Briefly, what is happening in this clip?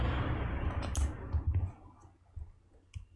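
Handling noise from prying at a laptop's metal keyboard backing plate.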